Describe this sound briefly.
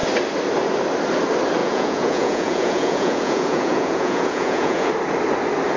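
New York City subway train running along the platform, its wheels on the rails making a loud, steady noise with a faint clickety-clack.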